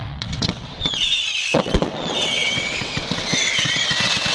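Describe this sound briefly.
Fireworks.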